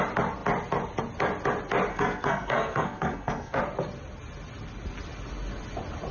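Heavy cleaver chopping raw meat on a wooden board, mincing it by hand: quick, even strokes about four a second that stop about four seconds in.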